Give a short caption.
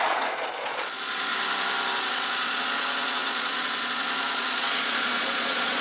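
AmeriBrade belt grinder running steadily while an 80CrV2 steel knife blade is ground against the belt, throwing sparks.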